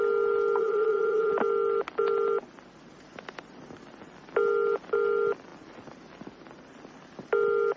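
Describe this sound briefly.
Telephone call being placed.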